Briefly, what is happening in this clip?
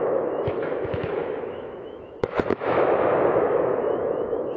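A 22-shot consumer firework cake, the Brothers Pyrotechnics 'I Love Fireworks', firing a volley of aerial shells.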